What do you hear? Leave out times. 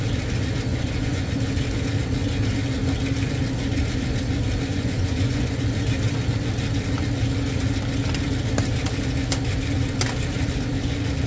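Steady low mechanical hum of rooftop machinery running, with a few sharp clicks as wire cutters bite into metal conduit.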